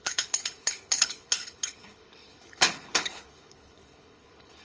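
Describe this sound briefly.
Quick clinks and taps against a stainless steel bowl as chopped garlic and green chillies are tipped in.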